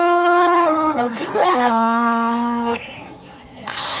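Trumpet blown by a beginner: a few long held notes that step down in pitch and stop about three seconds in, with laughter over them.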